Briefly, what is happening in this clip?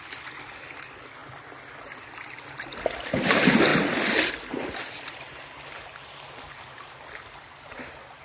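Shallow creek water splashing.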